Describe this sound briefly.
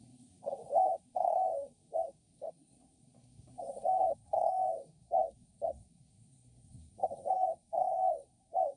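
Spotted dove cooing.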